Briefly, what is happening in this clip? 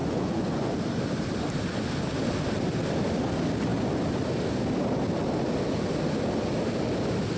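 Heavy surf from a hurricane swell breaking on a stony beach, with wind buffeting the microphone.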